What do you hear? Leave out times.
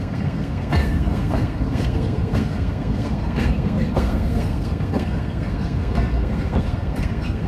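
Awam Express passenger train running on the rails, heard from on board at an open door.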